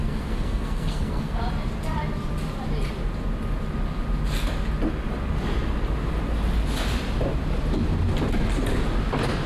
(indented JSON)
{
  "title": "cologne, stadtgarten, sbahn haltestelle",
  "date": "2008-05-02 15:47:00",
  "description": "stereofeldaufnahmen im september 07 mittags\nproject: klang raum garten/ sound in public spaces - in & outdoor nearfield recordings",
  "latitude": "50.94",
  "longitude": "6.93",
  "altitude": "55",
  "timezone": "Europe/Berlin"
}